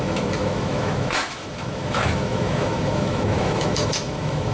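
Cheap airsoft pistol firing a single BB into an open drawer, one sharp snap about a second in, followed by a fainter click about a second later.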